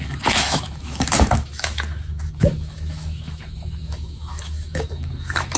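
Cardboard packaging being handled and opened, with rustling and scraping as a toothbrush case is slid out of its box. One sharp knock a little under three seconds in is the loudest sound, with quieter handling noises after it.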